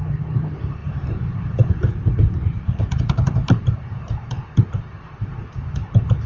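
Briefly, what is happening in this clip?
Computer keyboard keys and clicks, tapped singly and irregularly.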